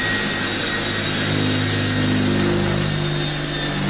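Electric drill running steadily as it bores pilot holes through the van door's sheet-steel panel from the inside, its pitch rising a little about one and a half seconds in.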